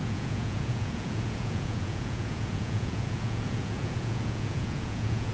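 Steady loud rumble and hiss of an underground railway station, with a constant low hum underneath that neither rises nor fades.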